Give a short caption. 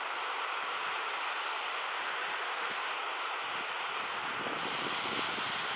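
Steady rushing outdoor hiss.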